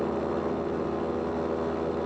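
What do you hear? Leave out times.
Powered paraglider (paramotor) engine and propeller running at a steady drone, heard up close in flight.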